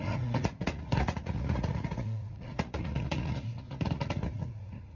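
Tuned car engine revving hard on a two-step launch limiter, the revs rising and falling, with rapid sharp pops and cracks from the exhaust. It dies down near the end.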